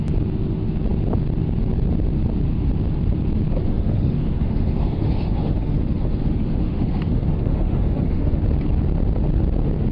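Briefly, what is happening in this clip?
Heavy diesel engine of a horizontal directional drilling rig running steadily, a constant low drone with a few faint clicks.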